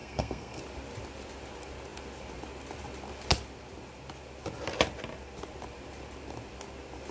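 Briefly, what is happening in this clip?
Hands handling and working open a cardboard webcam retail box: scattered sharp knocks and taps, about ten of them, with light scraping and crackling between, over a steady low hum.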